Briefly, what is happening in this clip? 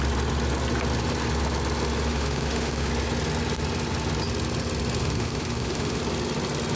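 Ford Focus engine idling steadily.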